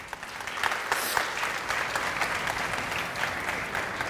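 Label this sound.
audience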